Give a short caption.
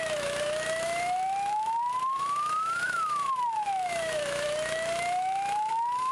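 Fire engine siren on a steady wail.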